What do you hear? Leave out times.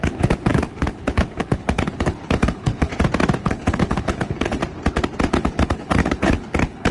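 Fireworks display in a dense, unbroken barrage.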